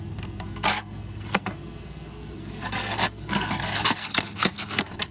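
Flexible aluminium duct rigged as an exhaust pipe on a Nissan Altima crinkling and scraping in repeated sharp bursts as it is handled and dragged on the asphalt. Under it runs the steady hum of the car's engine idling.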